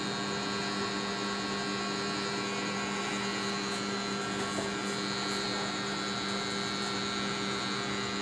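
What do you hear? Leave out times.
Electric cartridge tattoo machine running steadily while needling skin: a constant, even hum.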